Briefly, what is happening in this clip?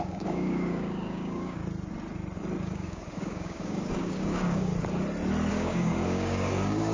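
Hero HF Deluxe's single-cylinder four-stroke engine running as the motorcycle rides through shallow water, with water splashing.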